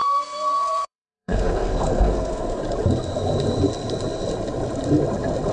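Underwater water noise: a dense, low rumbling hiss with scattered low knocks. Before it, a steady high tone cuts off about a second in.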